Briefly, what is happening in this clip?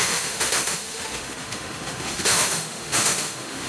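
Freight cars of a long mixed freight train rolling past close by: a steady rumble of the cars, with the steel wheels clicking over the track again and again in uneven bunches.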